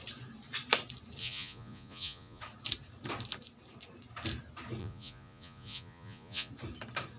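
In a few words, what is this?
rice paddle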